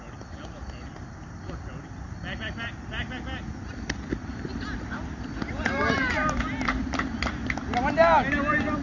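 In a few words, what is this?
voices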